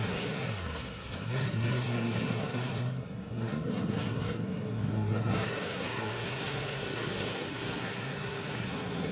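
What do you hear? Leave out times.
Lifted Ford mud truck's V8 with open headers revving hard in a mud bog run, the engine pitch repeatedly climbing and falling.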